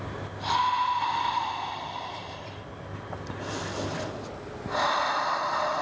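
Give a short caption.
A woman breathing deeply and audibly.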